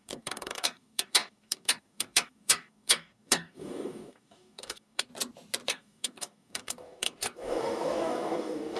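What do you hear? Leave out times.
Small magnetic balls clicking sharply as they snap onto one another, in quick runs of clicks, with a few longer stretches of softer rattling as the balls are shifted and rolled about.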